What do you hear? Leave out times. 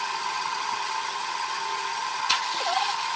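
TIG welding arc on steel, running as a steady, unbroken hum with a constant tone.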